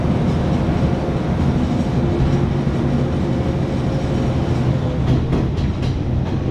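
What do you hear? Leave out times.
Diesel railcar running under power, heard from inside the cabin: a steady engine drone with a held whine.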